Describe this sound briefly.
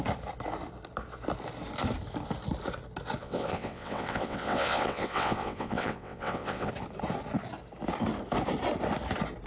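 A paperboard trading-card box being opened by hand: scraping and tearing of the card stock with many sharp clicks as the flap is worked open.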